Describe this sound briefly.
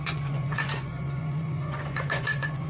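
Liquid sizzling hard on a hot steel teppanyaki griddle as it hits the greens.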